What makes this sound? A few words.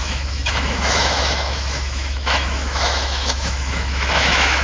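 raked rice grain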